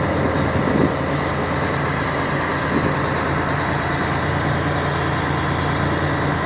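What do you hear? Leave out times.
Truck's diesel engine running steadily, heard from inside the cab as the truck turns slowly.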